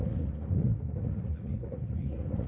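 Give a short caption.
Train running along the line, heard from inside the carriage.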